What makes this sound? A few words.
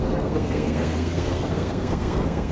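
wind noise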